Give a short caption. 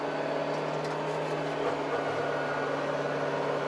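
Kubota 75 hp tractor's diesel engine running steadily under load, heard from inside the cab while it drives a rotary tiller through overgrown weeds. A few sharp clicks sound over the engine.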